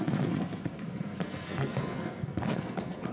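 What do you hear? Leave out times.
New Year's fireworks and firecrackers going off without pause, a dense jumble of overlapping bangs and crackles.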